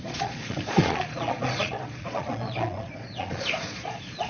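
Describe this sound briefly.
A flock of Aseel and Thai game chickens clucking continually in short, quick calls.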